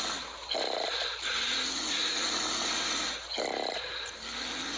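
A trapped bobcat growling and hissing, with two short louder outbursts, about a second in and again about three and a half seconds in. The cat is agitated and defensive in the cage.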